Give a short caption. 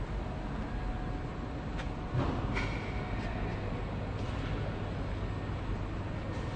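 Steady hangar background noise.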